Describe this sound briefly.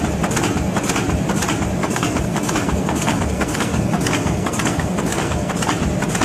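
FD-1080x640 roll-fed flatbed die-cutting and creasing machine running.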